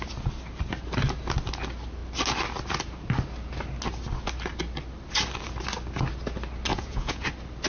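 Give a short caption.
Trading cards being handled and sleeved: irregular rustles, scrapes and clicks of card stock against plastic penny sleeves and hard toploaders, with a few sharper clicks.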